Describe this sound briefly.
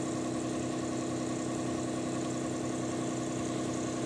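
Six-insert 80 mm face mill on a CNC machining center cutting a metal block, a loud steady cutting noise. Held in a standard toolholder, it carries a high ringing tone, the vibration chatter of a holder without dual contact.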